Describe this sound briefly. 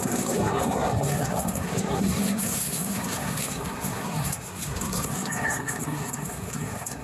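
Water running and splashing steadily as freshly repotted trees are watered.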